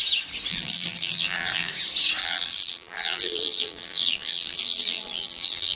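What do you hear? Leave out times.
A colony of house sparrows chirping continuously, many birds calling over one another.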